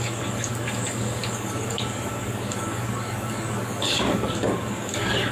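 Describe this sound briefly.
Hot frying oil bubbling and sizzling gently in a wok around lemongrass stalks, with scattered sharp pops.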